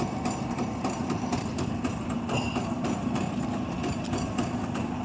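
Small single-cylinder engine of a cargo motor-scooter tricycle idling steadily, with a fast, even ticking.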